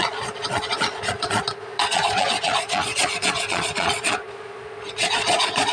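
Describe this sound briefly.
Tomato being grated on a flat stainless-steel hand grater.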